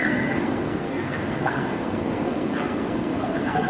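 Felt-tip marker squeaking against a whiteboard as words are written: one longer squeak near the start, then short squeaks with each stroke.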